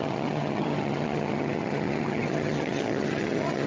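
Steady rushing of a river flowing over a stony bed. A few short rising-and-falling whistled calls come in near the end.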